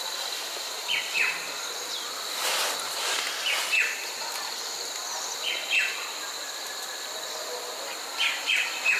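Insects droning steadily at a high pitch, with a bird giving short chirps in pairs every couple of seconds and a quick run of them near the end. A single sharp click sounds just before the end.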